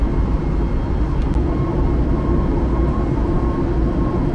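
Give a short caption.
Steady jet cabin roar inside a Boeing 737 MAX 8 in flight, from its CFM LEAP-1B turbofan engines and the airflow, with a faint steady high whine running through it.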